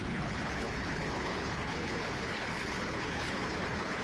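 Steady street din: a low rumble with a hiss over it, like traffic or running engines, with no single event standing out.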